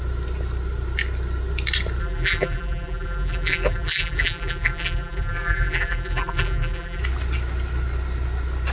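A Pomeranian's teeth clicking a few times, then a sharp bite on a bone-shaped chew treat held in a hand, a little before halfway through.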